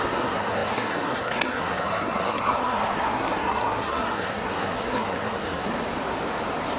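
Emergency vehicle siren wailing in slow rising and falling sweeps, fading out about halfway through, over a steady hiss of city traffic noise.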